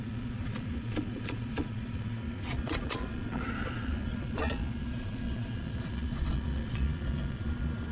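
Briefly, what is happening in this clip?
A few light, sharp clicks and taps of a screwdriver working the side screw of a motorcycle's chrome auxiliary light housing.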